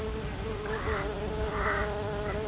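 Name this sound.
bee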